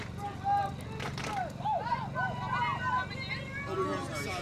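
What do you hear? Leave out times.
Voices of people on and around a rugby pitch talking and calling out.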